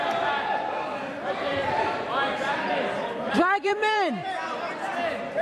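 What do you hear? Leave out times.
Coaches and spectators shouting and calling out in a large gym, their voices echoing.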